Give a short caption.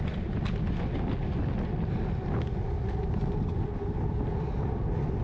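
Steady wind rumble on the microphone of a camera riding along on a cyclocross bike during a race, low and unbroken.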